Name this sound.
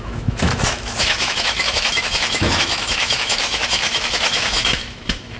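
cocktail shaker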